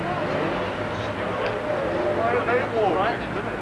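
Street traffic with a vehicle engine running steadily, under faint voices talking.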